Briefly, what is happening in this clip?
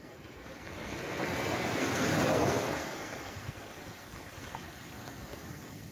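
Small sea waves breaking and washing up a sandy beach.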